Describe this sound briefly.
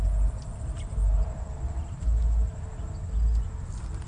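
Outdoor ambience: wind gusting on the microphone in repeated low rumbles, over a steady high-pitched buzz and scattered faint bird chirps.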